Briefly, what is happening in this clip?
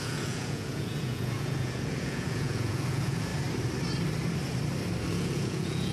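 Steady road traffic noise, motorbike and car engines running continuously, with a low hum underneath.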